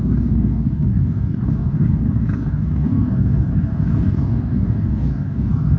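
A group of motorcycles riding past one after another, their engines making a steady low rumble.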